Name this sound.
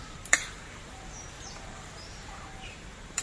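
cow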